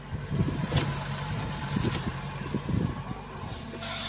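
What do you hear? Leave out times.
A Sumitomo excavator's diesel engine runs steadily and rises in pitch at times as the hydraulics take load.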